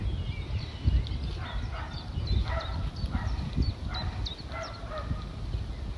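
Small birds chirping in short, quick calls, over a low rumble of wind on the microphone and intermittent rustling.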